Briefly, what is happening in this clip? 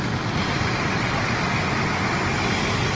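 Diesel engines of parked fire trucks idling: a steady low rumble under an even hiss.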